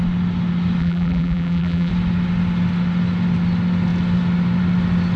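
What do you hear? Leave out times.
John Deere 8245R tractor's six-cylinder diesel engine running steadily under load while pulling a Case IH chisel plow, a constant low drone that grows steadily louder as the tractor approaches.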